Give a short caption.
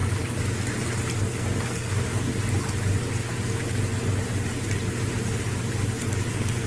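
Whirlpool bath running: the jets churn and bubble the water over the pump motor's steady low hum.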